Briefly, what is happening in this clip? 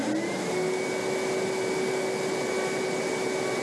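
Two small wet/dry shop vacuums run one after the other for a noise comparison.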